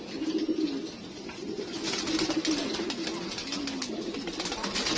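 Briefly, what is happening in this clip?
Domestic pigeons cooing over and over.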